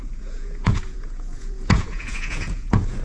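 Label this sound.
knocking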